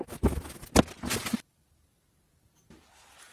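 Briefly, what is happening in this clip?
Drill press parts being unpacked from a cardboard box: rustling packaging and the knock and clatter of metal parts, with two heavy thumps as pieces are set down. After a sudden stop, softer rustling of paper as the instruction manual is handled.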